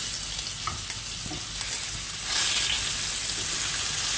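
Whole stuffed eggplants sizzling in hot oil with mustard seeds and curry leaves in a wok, a wooden spatula knocking lightly as it pushes them about. The sizzle grows louder about two seconds in.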